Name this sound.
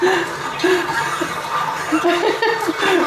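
laughter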